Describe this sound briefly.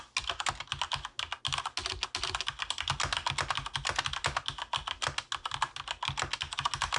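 Rapid, continuous typing on a keyboard.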